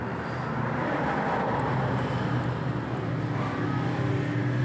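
Passing road traffic: a vehicle's noise swells about a second in and then eases, over a steady low hum.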